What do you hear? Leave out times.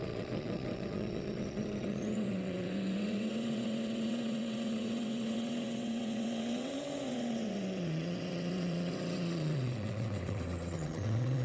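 Turbocharged diesel pickup engine under full load pulling a sled.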